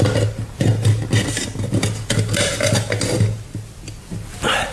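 A tin can being opened: a run of sharp metallic clicks and scrapes for about four seconds, then a single brief noise near the end.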